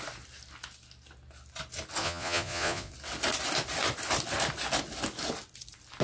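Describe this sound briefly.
Yellow padded paper mailer being opened with scissors and handled, its paper crinkling and rustling irregularly.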